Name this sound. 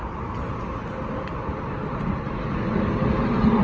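traffic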